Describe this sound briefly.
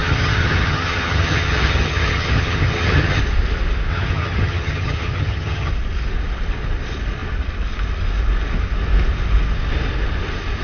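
Strong wind buffeting the microphone in a steady low rumble, over water rushing and splashing as a small sailing dinghy planes through choppy water in gale-force wind.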